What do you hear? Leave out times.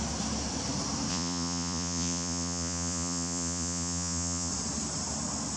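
Steady outdoor ambience: a constant high-pitched drone over a low rumble, with a few sharp clicks.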